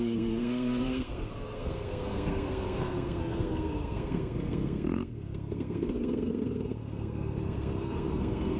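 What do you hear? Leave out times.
Husqvarna dirt bike engine revving hard while being ridden, its pitch climbing again and again through the gears with brief throttle chops in between.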